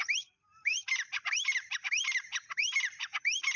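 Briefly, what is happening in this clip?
Grey francolin calling.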